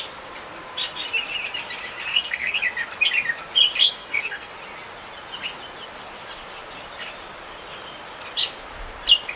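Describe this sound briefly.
Small songbirds chirping in foliage.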